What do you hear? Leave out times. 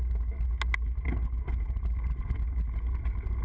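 Wind buffeting a moving action camera's microphone: a loud, steady low rumble, with scattered knocks and rattles from riding over a dirt trail and gravel.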